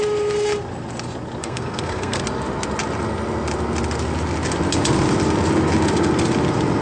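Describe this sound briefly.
Detroit Diesel Series 60 engine of a 2002 MCI D4500 coach heard on board, pulling away under load. Its note rises.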